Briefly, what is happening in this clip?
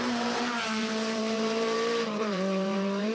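Rally cars at full throttle on a tarmac stage, one after another, beginning with a Citroën AX. The engines rev hard, climb in pitch through each gear and drop sharply at each gear change or lift for a corner.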